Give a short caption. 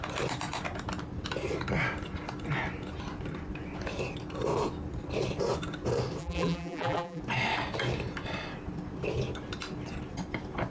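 People eating: irregular clicks and crunches of biting and chewing, with occasional clinks of utensils against dishes, over a faint steady hum.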